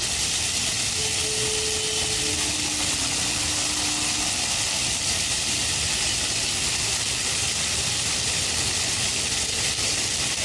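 Water jets of a lit fountain splashing down into the basin: a steady, unbroken rush of falling water with a deep rumble underneath.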